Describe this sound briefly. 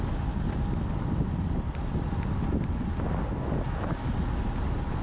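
Wind buffeting the microphone of a GoPro on a moving road bike: a steady, loud rush heaviest in the low end.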